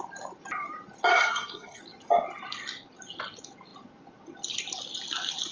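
Water poured from a plastic cup splashing and dripping onto raw green chillies in a pan: scattered faint splashes and drips, turning into a steadier trickle near the end.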